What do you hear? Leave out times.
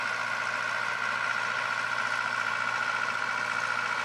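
Fendt tractor's diesel engine running steadily while pulling a trailed potato harvester, mixed with the harvester's working machinery and a steady whine.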